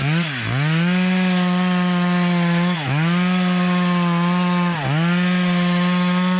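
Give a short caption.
Stihl two-stroke chainsaw cutting through pond ice at high revs.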